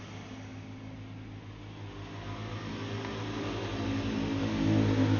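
A motor running with a steady low hum that grows louder, loudest near the end.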